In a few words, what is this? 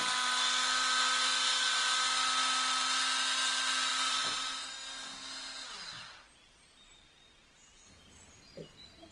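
hand mixer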